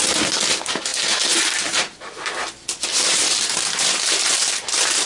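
Protective wrapper being peeled off a new laptop, crinkling and rustling in quick irregular bursts with a brief pause about two seconds in.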